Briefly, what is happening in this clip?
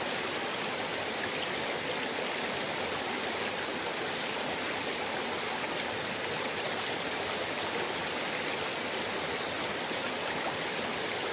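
Shallow rocky stream running steadily, a constant even rush of water over stones.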